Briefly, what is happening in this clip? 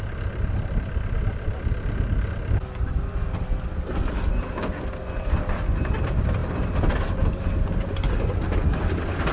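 Wind noise on the microphone over the engines of heavy equipment, an excavator and a compact track loader, running steadily.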